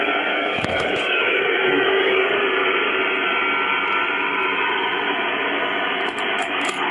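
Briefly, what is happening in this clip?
HF radio receiver audio from a loudspeaker.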